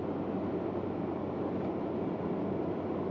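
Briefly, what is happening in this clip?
Steady road and engine noise of a vehicle cruising along a highway, heard from inside the vehicle: an even, unchanging drone with no gear changes or sudden events.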